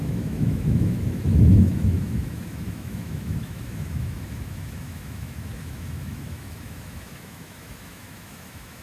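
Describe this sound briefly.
Thunder rolling after a lightning strike.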